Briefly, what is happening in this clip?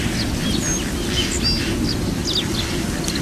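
Wild birds calling over a steady low background noise at a riverside. Small high chirps come and go throughout.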